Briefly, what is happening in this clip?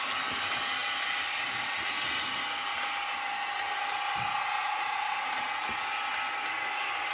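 Model railway train running on the layout: a steady electric whir from the model Deltic locomotive's motor, with faint irregular clicks of wheels on the track.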